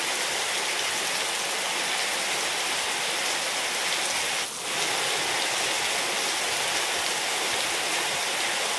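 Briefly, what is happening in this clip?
Steady rain falling on a wet tiled courtyard and potted plants.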